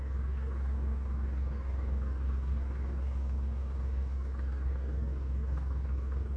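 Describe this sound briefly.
Carraro 6.100-4 tractor's three-cylinder engine idling steadily, which the owner believes is a Deutz.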